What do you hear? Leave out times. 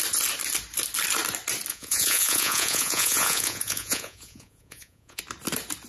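Foil wrapper of an Optic basketball trading-card pack being torn open and crinkled by hand.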